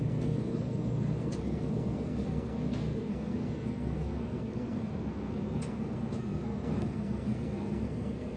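Steady low hum of supermarket refrigerated display cases and their machinery, with a few faint clicks.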